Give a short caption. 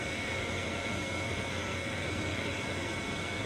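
A machine running steadily during the air conditioner repair: an even hissing drone with a steady high whine held throughout.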